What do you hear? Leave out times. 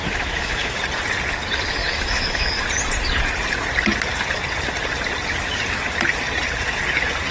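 Small stream running steadily over stones.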